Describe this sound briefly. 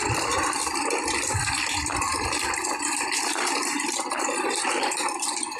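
A train of plastic toy vehicles towed on a strap over rough asphalt, their wheels and bodies rattling steadily with many small clicks.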